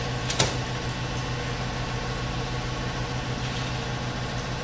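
A steady low machine hum runs throughout, with two short crinkles of plastic wrap being handled in the first second.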